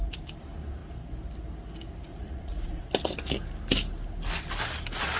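Die-cast toy cars being handled: a few small metal clicks and clinks, a cluster of sharper knocks about two and a half to three and a half seconds in, then a longer scraping noise near the end.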